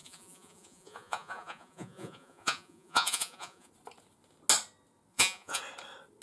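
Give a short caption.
Click-type torque wrench with a Torx 50 bit tightening a motorcycle's oil drain plug to a set 28 newton metres. It gives irregular sharp metallic clicks as it ratchets and is repositioned, including the wrench's release click when the set torque is reached.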